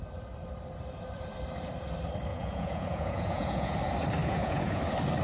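DART electric light-rail train approaching and passing close by, its wheel-on-rail rumble and running noise growing steadily louder as it nears.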